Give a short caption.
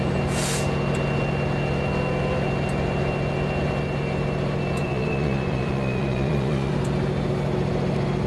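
EMD diesel locomotive rolling slowly, its engine running with a steady low drone while its wheels squeal against the rails in thin high tones that slowly drift in pitch. There are a few sharp clicks.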